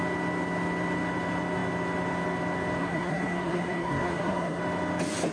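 Putzmeister concrete pump truck's engine and hydraulic system running steadily with a constant whine, its accumulator pressure low (about 120 bar instead of 200), which the operators blame on a worn accumulator pump. A short hiss comes about five seconds in.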